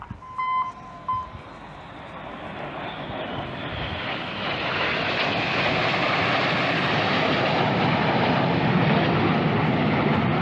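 Jet noise from a formation of BAE Hawk jets, the Red Arrows, growing louder over about five seconds and then holding steady and loud as the formation passes overhead.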